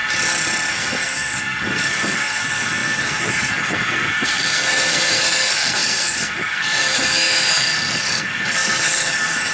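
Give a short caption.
Wood lathe spinning a large wooden disc while a hand-held gouge cuts across its face: a steady hiss of shavings tearing off over the lathe's even running tone.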